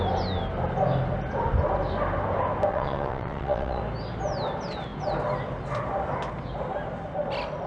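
Outdoor ambience of dogs barking in the distance and a bird giving quick falling chirps in groups of two or three, every few seconds.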